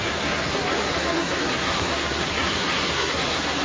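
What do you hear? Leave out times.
Steady drone of heavy mining machinery: a Cat rope shovel working over large haul trucks whose diesel engines are idling, with no distinct bangs.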